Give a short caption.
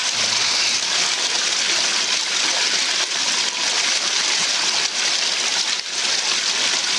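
Small woodland stream splashing steadily over a little cascade into a shallow pool.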